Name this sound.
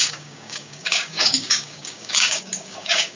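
plastic wrapper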